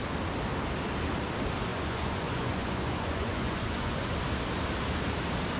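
Waterfall in full monsoon flow: a loud, steady rush of falling water.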